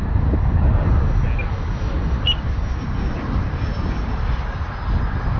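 Wind buffeting the microphone in a low, fluttering rumble, with the faint high whine of a distant Freewing F-16 70mm electric ducted-fan RC jet in flight.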